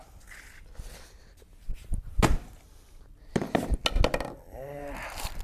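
An axe chopping a green coconut open on a concrete floor: several heavy blows, the first about one and a half seconds in and more around three and a half seconds in.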